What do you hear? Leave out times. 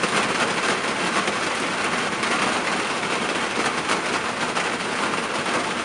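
Rain falling on a car, heard from inside the cabin: a steady patter of many small drop hits on the windshield and bodywork.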